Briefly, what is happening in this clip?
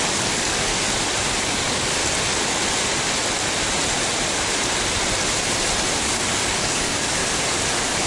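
Heavy rain falling, a steady even hiss that holds the same level throughout.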